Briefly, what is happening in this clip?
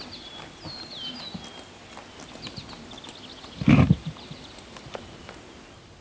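A horse's hooves falling softly on the dirt of a riding pen as it is ridden at a walk and trot, with songbirds chirping and trilling in repeated phrases.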